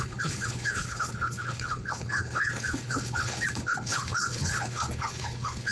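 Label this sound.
puppy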